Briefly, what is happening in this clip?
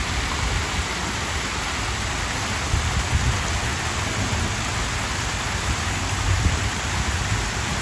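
Water cascading down an artificial rock waterfall and splashing into its pool: a steady rushing hiss, with an uneven low rumble beneath it.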